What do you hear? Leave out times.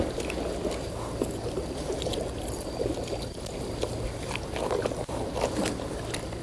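Seawater sloshing and lapping continuously.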